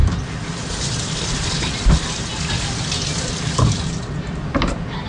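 Kitchen tap running into a stainless steel sink while metal pots are handled, with three dull knocks. The water stops about three and a half seconds in, followed by a few light clinks.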